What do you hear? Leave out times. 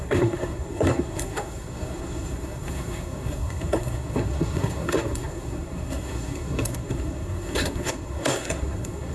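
Scattered sharp plastic clicks and knocks as hands press on and shift the lid and casing of a Canon inkjet all-in-one printer, five of them louder than the rest, over a steady low background noise.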